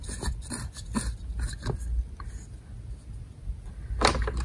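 Plastic handling sounds as a white plastic connector is twisted off the ribbed lower duct hose of a Shark Rotator vacuum: faint clicks and scrapes through the first two seconds, then a louder click about four seconds in.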